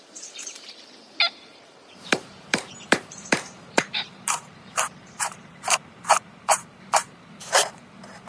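Hand tools working a wooden gunstock: a metal punch tapped sharply into the wood about two or three times a second, then softer, slightly longer strokes as a chequering tool cuts the grip. A faint low hum sits under the strokes.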